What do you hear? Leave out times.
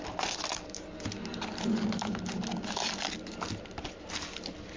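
Crinkling and rustling of plastic-wrapped trading card packs being lifted out of a cardboard box and set down, with irregular sharp taps and clicks.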